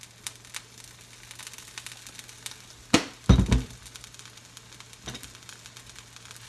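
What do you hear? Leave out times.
White spring onion pieces frying gently in sesame oil in a pan on low heat.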